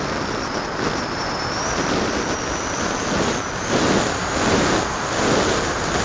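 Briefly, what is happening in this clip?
Air rushing past the Kunai warmliner glider's airframe while it glides with its electric motor off and the folding propeller folded back. It is a steady rushing hiss that swells and eases, with a faint high whistle drifting up and down in pitch.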